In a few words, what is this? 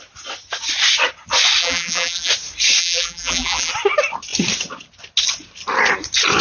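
dog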